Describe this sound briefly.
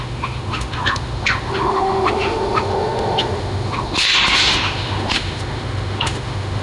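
An 8 ft rubber martial arts whip.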